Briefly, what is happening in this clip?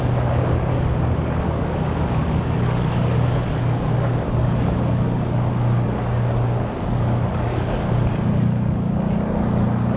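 Boat engines running at low speed under wind on the microphone and water noise.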